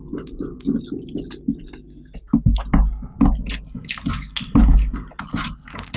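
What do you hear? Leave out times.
Close-miked chewing with the mouth closed: wet mouth sounds of a person eating a rice meal by hand.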